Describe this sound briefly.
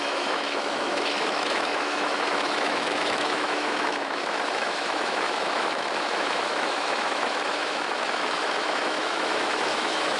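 Motorcycle engine running at a steady cruising speed, its hum buried under dense wind and road noise.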